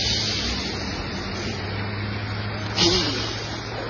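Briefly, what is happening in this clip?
Overheating electric bike battery pack venting smoke.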